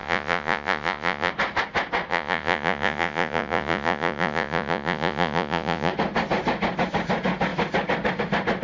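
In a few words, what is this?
steam locomotive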